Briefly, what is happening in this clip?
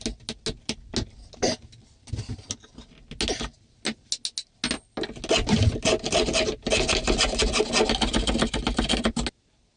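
A steel chisel paring and scraping beech wood in bursts of short strokes, with scattered clicks and taps of tools on the workpiece and bench.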